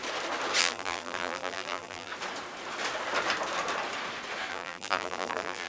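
Windmill machinery running: a stirrer arm sweeping ground meal round an iron pan, making a steady rumble and rustle, with a few sharp knocks.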